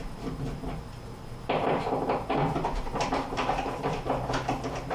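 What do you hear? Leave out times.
Hand screwdriver turning a screw in a metal towel-bar bracket set into a drywall molly anchor: small scattered clicks and scrapes.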